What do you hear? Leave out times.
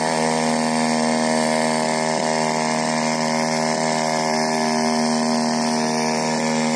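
68cc mini weeder's small petrol engine running hard as its rotary tines churn through dry soil.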